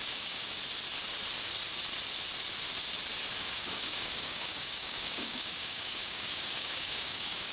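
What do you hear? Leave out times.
Chicken pieces and zucchini slices sizzling in a frying pan, a loud steady hiss, with a few faint knocks here and there.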